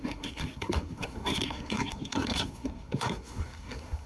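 A plug being pushed into a plastic extension lead and cables being handled: a series of small irregular plastic clicks and knocks, the sharpest just after three seconds in.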